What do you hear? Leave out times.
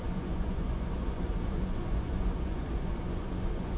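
Steady flight-deck noise of a Boeing 787-9 Dreamliner taxiing: a low rumble under an even hum, with faint steady tones.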